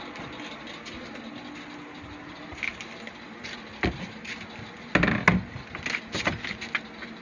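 Footsteps and handling knocks on a fiberglass boat: quiet at first over a faint steady hum, then a run of sharp clunks and clicks about halfway through as someone moves across the deck and steps down into the cabin.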